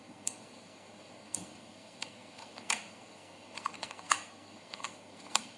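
Computer keyboard being typed on: irregular, separate key clicks, with a quick run of keystrokes a little past halfway.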